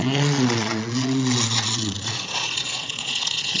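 A plastic toy sports car pushed by hand over a tile floor, its wheels and gears whirring with a pitch that rises and falls as it goes back and forth, with light plastic rattling and ticking.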